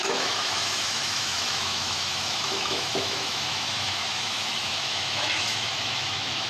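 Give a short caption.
Masala-coated peas deep-frying in hot oil in a kadhai, fried through: a steady sizzle.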